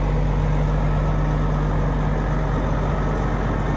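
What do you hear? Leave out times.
Detroit Diesel Series 60 inline-six in the back of an MCI D4000 coach idling, a steady, even diesel drone.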